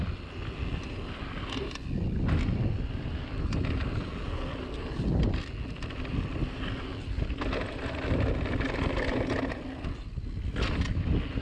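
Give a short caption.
Mountain bike descending a loose gravel and slate trail: tyres crunching and the bike rattling over stones, with wind buffeting the microphone throughout.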